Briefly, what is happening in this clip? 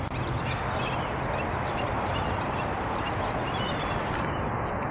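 Steady outdoor background noise, with a few faint bird chirps and scattered small clicks.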